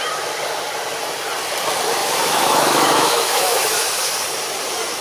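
Steady outdoor background noise, a hiss-like haze that swells for about a second halfway through, with a low hum during the swell.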